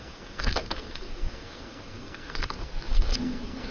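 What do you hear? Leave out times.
Scattered light clicks, taps and rustles of handling on a boat's carpeted deck as a small smallmouth bass is swung and flops about in hand.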